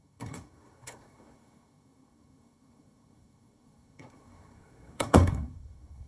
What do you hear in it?
Sound effects > Objects / House appliances
Door Open / Close
Me opening my bedroom door / closing it.
close, door, open, wooden